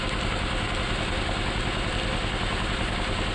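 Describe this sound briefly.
A steady low mechanical drone with a fast flutter, like a small engine idling, under an even hiss.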